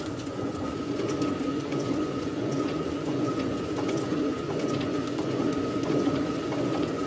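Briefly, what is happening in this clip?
Millstones grinding grain: a steady gritty grinding with a constant hum and dense fine crackling, beginning abruptly.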